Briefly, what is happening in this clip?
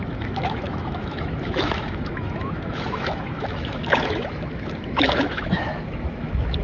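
Water sloshing and splashing close to the microphone.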